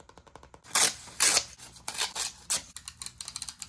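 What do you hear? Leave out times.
Close-miked scissors and paper being handled for diary decorating.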